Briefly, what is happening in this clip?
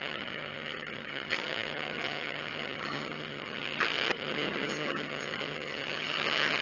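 Ice skate blades scraping and carving on the ice close to the goal, over the rink's steady rumble, with a few sharp clicks and knocks.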